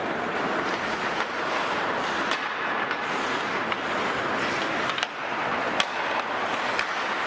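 Ice hockey play: steady scraping of skates on the ice, with a few sharp clacks of sticks and puck.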